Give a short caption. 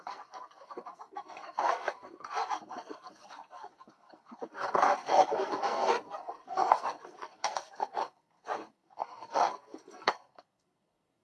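Inflated latex modelling balloons rubbing and scraping against each other as they are pushed and woven into shape by hand.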